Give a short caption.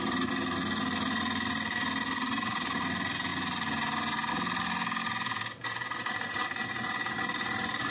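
Wood lathe spinning a walnut bowl while a bowl gouge cuts the inside, a steady shaving and rushing noise over the lathe's running.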